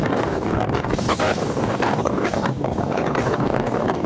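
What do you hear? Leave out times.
Wind blowing hard across the microphone, a loud, steady rumbling noise with gusty flares.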